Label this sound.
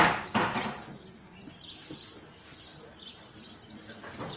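knock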